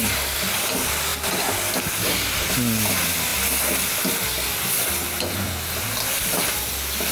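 Sliced bell peppers, onions and scallions sizzling in a hot steel wok while a metal ladle stirs and scrapes them, with a few sharp clicks of the ladle against the wok.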